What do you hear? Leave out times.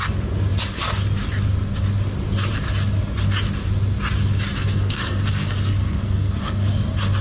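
Soft pan-cooked bread torn apart by hand: scattered soft crackling and tearing of crumb and crust, over a steady low hum.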